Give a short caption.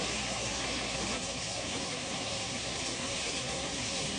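Claas Jaguar 980 self-propelled forage harvester chopping corn and blowing silage into a trailer, with a Fendt 820 tractor running alongside: a loud, steady drone of engines and machinery.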